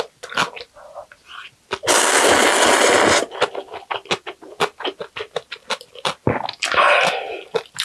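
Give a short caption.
Close-miked chewing of spicy ramyun noodles, full of rapid wet clicks and crisp crunchy bites.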